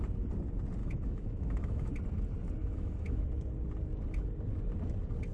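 Car driving over a snow-packed road, heard from inside the cabin: steady low engine and tyre rumble, with a light tick repeating about once a second.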